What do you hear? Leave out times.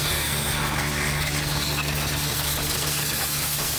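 Aerosol spray can hissing in a long spray.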